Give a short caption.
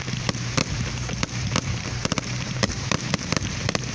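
Fireworks from ground spark fountains and small aerial bursts going off together: a dense, unbroken crackle of rapid sharp pops over a steady hiss.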